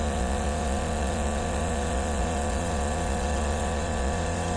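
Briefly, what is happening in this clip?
Espresso machine's pump humming steadily while pulling a shot.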